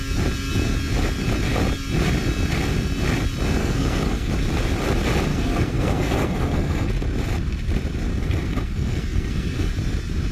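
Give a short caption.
Racing snowmobile running at speed, heard from a GoPro mounted on the sled: a loud, steady engine-and-track drone.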